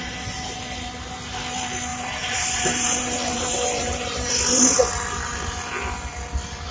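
Nitro-fuelled remote-control cars running, a steady high-pitched buzzing drone of their small engines with a hiss over it.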